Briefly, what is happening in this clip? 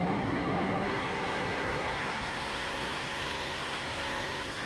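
Turbocharged Pro Extreme C7 Corvette drag car heard from inside the cockpit during a full-throttle pass. The engine holds a steady note on the line.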